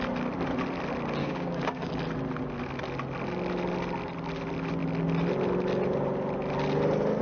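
New Edge Mustang's engine heard from inside the cabin during an autocross run, its pitch rising and falling with the throttle. There is a single sharp click about one and a half seconds in.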